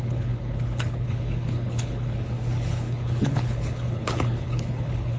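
Light clicks and scrapes of a box and its packaging being handled and opened, a handful of separate clicks over a steady low hum.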